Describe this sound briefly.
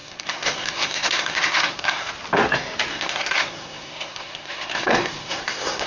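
Parchment paper in a frying pan rustling and crinkling in irregular spells as it is handled, with a few sharp clicks.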